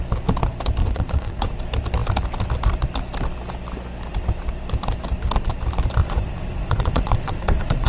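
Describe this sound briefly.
Typing on the well-worn keyboard of a 2007 MacBook Pro.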